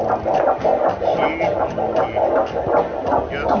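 Handheld fetal Doppler picking up an unborn baby's heartbeat: a fast, even pulsing beat, close to three beats a second, over a steady hum.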